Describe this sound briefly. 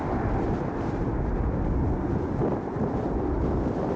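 Jet airliner engines passing close by, loud and steady.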